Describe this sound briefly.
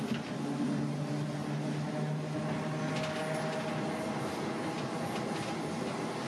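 Leeds Horsfield tramcar 180 running along the track.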